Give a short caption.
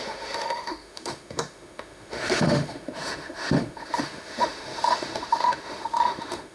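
Irregular metal clicks and clinks from the linkages under a vintage Frister & Rossmann sewing machine as its mechanism is moved.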